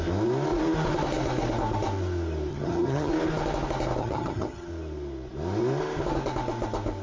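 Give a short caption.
Audi A3's turbocharged four-cylinder revved through an APR downpipe and a non-resonated Milltek cat-back whose rear muffler has been cut open to give more tone. Quick rev blips rise and fall.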